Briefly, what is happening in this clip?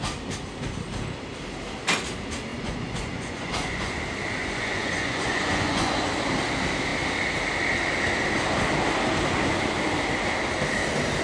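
Container wagons of a long freight train rolling past, the wheels clicking over rail joints.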